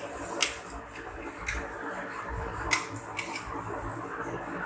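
Kitchen knife scoring deep cuts into a raw whole chicken on a steel plate: a handful of sharp, irregular clicks and light scrapes as the blade meets the metal, over a low steady hum.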